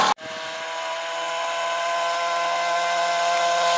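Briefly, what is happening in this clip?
Small 49cc two-stroke engine of a child's mini dirt bike running with a buzzing drone.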